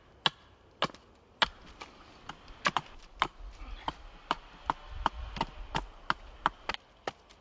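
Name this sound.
hatchet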